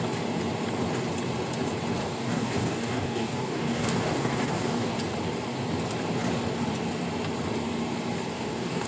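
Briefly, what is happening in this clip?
Steady road and engine noise heard inside the cabin of a moving car.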